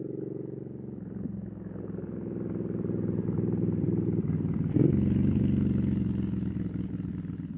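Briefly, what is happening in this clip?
Small propeller aircraft passing over.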